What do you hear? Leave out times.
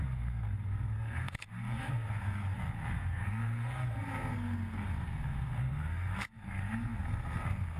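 A Lynx Rave RE 600 snowmobile's two-stroke 600 H.O. SDI engine running hard, its pitch rising and falling over and over as the throttle works over a bumpy trail, heard close from a sled-mounted camera. The sound cuts out for an instant a few times.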